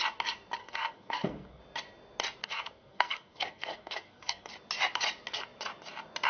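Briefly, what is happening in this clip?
A spoon scraping and tapping against the inside of a bowl as a thick chili and lemongrass paste is scraped out into a stainless steel pot.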